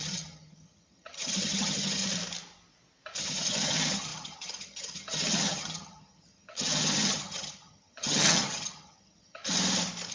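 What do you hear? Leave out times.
Electric sewing machine stitching in short runs along the bound edge of a hand towel.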